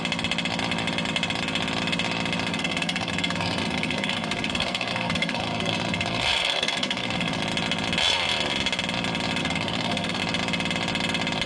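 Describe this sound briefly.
ESP 34 two-stroke petrol engine in an RC truck idling steadily on its first start. It runs rich and a little rough, still burning off the oil from assembly.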